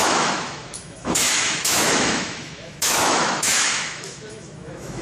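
12-gauge shotgun firing birdshot in an indoor range: five sharp reports, the last four in two close pairs about half a second apart, each with a long echoing tail.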